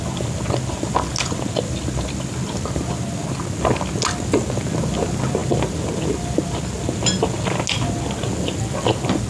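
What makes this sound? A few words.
chewing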